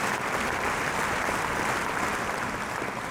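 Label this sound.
applause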